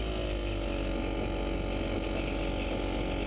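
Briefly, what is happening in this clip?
Falcon XP single-seat ultralight's engine running while the aircraft taxis on grass, its pitch rising and falling with the throttle in slow swings.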